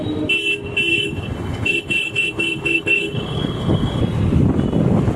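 Road traffic with vehicle horns honking: two short honks about half a second in, then a quick string of about six beeps, and a fainter long toot near the end. All of this sits over the steady hum of traffic, and the sound cuts off abruptly just before the end.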